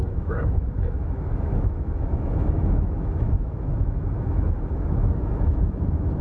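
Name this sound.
car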